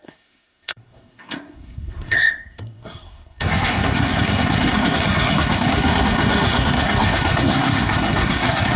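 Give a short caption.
Scattered clattering and handling noises with short silences between them, and two brief rising squeaks.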